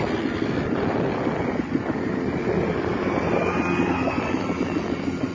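Quad bike (ATV) engines running as they ride over sand, the engine pitch rising and falling a little.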